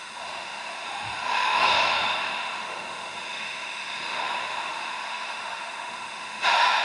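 Ice rink ambience during a hockey game: skates scraping and carving the ice over a steady hum. There are louder surges of scraping about one and a half seconds in and a sudden one about six and a half seconds in.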